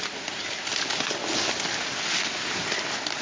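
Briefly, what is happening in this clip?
Leafy undergrowth rustling and crackling, stems snapping, as a young mountain gorilla moves through the plants.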